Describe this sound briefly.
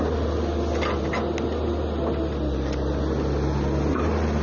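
Kobelco SK210LC hydraulic crawler excavator's diesel engine running steadily under load while it digs and dumps soil, with a few short sharp knocks from the working bucket and arm.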